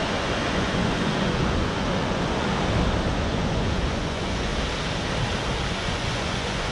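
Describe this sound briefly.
Steady roar of Vernal Fall's water crashing down, close by, with wind and spray buffeting the microphone.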